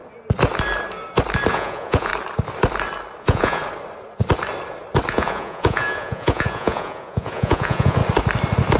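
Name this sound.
pistol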